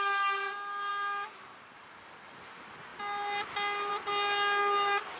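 Truck air horn sounding from passing lorries: one long blast that stops about a second in, then three blasts in quick succession, the last the longest. Steady motorway traffic noise runs beneath.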